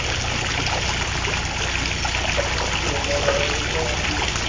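Steady rush of running water with a faint crackle.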